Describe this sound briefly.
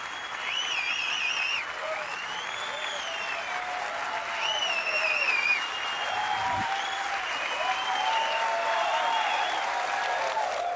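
Live concert audience applauding and cheering, played in reverse.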